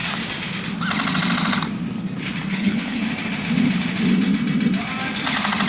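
Airsoft rifle fired on full auto: two short bursts of rapid, evenly spaced shots, the first about a second in and the second near the end.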